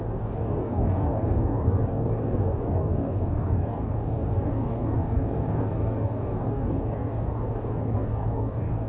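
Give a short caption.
Motorhome driving at highway speed, heard from inside the cab: a steady low engine drone with tyre and road noise.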